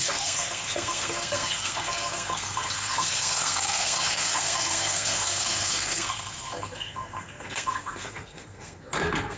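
Tap water running into a stainless steel pot, fading out about six seconds in; near the end the pot is set down on the gas hob's grate with one knock.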